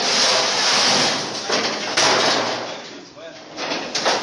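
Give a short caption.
Corrugated metal roofing sheets being handled and dropped onto a pile.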